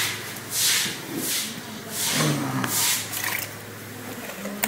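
Hand scooping and scraping wet ground bhang (cannabis) paste in a stone mortar: about five soft wet scrapes in the first three and a half seconds, then quieter, with a sharp click near the end.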